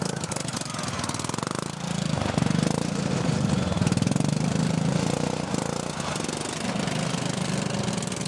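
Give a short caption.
Racing ride-on lawn mower engines running hard, their pitch rising and falling as the mowers go past.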